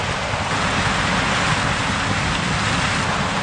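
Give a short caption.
John Deere combine harvester cutting dry standing corn: a steady din of the machine running with stalks rushing through the corn head.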